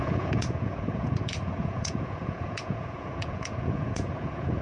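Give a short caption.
Plastic back cover of a Redmi Go phone being pressed onto its frame: about eight sharp clicks as its clips snap into place one after another. A steady hum runs underneath.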